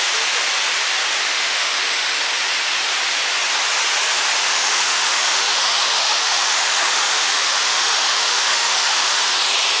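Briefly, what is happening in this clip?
Shiraito Falls, a wide curtain of many thin streams of water falling down a cliff into a pool, making a steady hissing rush.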